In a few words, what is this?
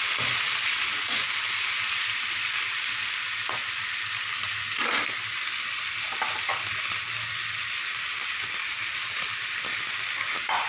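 frying food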